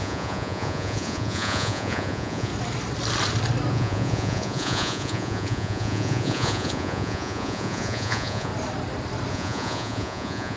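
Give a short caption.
Chickpea stew sloshing and splashing in a large metal cooking pot as a long ladle stirs it and scoops it out.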